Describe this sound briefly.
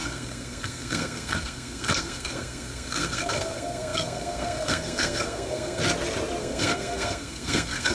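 Knife cutting romaine lettuce on a ceramic plate.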